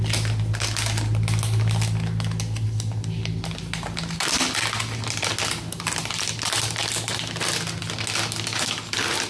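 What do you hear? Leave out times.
Plastic packaging bag around a keyboard crinkling and crackling as it is handled and pulled open, with a few louder snaps of the plastic.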